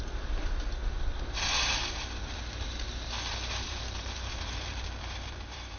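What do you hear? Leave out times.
Bialetti Moka Express stovetop moka pot brewing: coffee gurgling and crackling up out of the central column.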